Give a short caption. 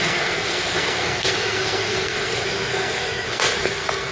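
Scissors snipping through packing tape on a cardboard box: a few scattered sharp clicks over a steady hiss.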